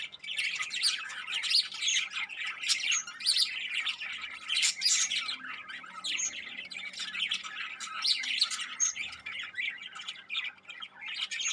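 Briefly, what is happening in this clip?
A flock of budgerigars chattering, a dense continuous mix of many overlapping chirps and squawks.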